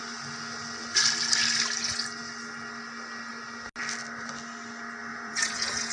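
Water poured into a pressure cooker over raw mutton pieces, splashing in the pot about one and a half seconds in, with a second stretch of sloshing near the end.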